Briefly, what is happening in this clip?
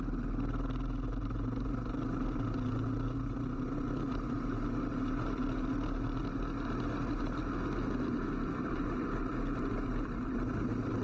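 Racing kart engine running under load, heard from the kart's onboard camera, its note rising and falling slightly as the kart slows for corners and speeds up again.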